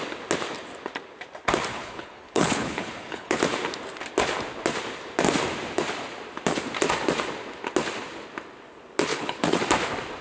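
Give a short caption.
Aerial firework shells bursting in quick succession, each sharp bang trailing off in echo. The bangs come thick and fast for most of the time.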